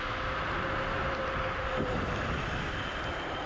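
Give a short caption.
Wolf Warrior electric scooter's dual 1200-watt motors whining under wind noise on the microphone.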